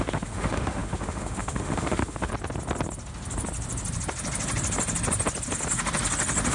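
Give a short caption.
Autogyro engine and propeller running steadily, heard from the open cockpit with wind rushing past.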